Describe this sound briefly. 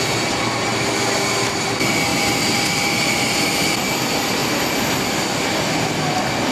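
Jet airliner turbines running.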